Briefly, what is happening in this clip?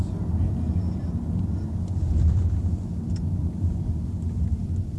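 Car cabin noise while driving: a steady low rumble of engine and tyres on the road, with a few faint clicks and knocks.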